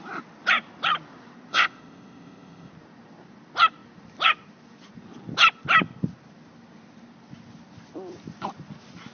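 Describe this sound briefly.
Small dog barking during play: quick high-pitched yaps in clusters of three to six, with short pauses between the clusters.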